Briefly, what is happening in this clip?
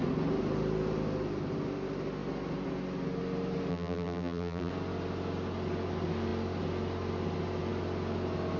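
1979 Lawn-Boy R7268 mower's two-stroke engine starting up and running steadily.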